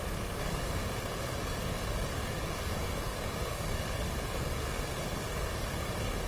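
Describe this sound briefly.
Steady hiss with a low rumble beneath it, unchanging throughout, with no distinct knocks or voices standing out.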